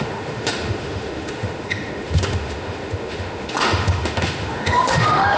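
Badminton rally: sharp racket strikes on the shuttlecock about every one and a half seconds, with squeaking shoes and footfalls on the court floor. Near the end the crowd breaks into cheering and applause as the rally ends.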